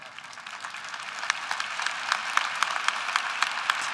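Audience applauding, the clapping swelling louder over the few seconds.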